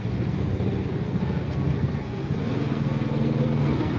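A motor engine running steadily, a low pitched hum that grows a little stronger in the second half.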